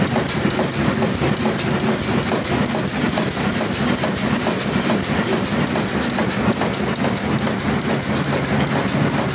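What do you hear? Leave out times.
Old Ruston Hornsby-pattern desi diesel engine running steadily under load, turning a big flywheel and driving a flour mill by a flat belt, with a fast, even clatter.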